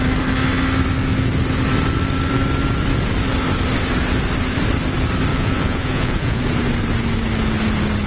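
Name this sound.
motorcycle engine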